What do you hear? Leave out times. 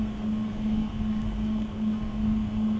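A steady low electrical hum with a faint higher tone over light hiss: background hum from the recording setup during a pause in the narration.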